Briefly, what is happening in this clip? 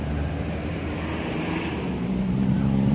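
Road traffic.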